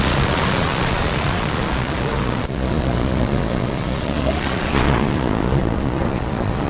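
Surf rushing in an artificial wave pool: a steady wash of breaking water with some wind on the microphone. The sound abruptly turns duller about two seconds in.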